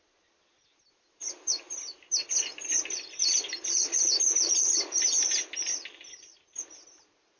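Downy cinnamon bittern chicks in the nest giving a fast run of short, high chirps, about four a second, typical of chicks begging from an adult at the nest. The chirping starts about a second in, is loudest midway and fades out near the end.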